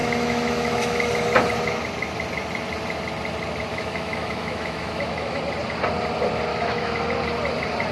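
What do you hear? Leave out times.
Doosan DX140 excavator's diesel engine running with its hydraulics being worked as the boom and grapple move, a steady whine over the engine.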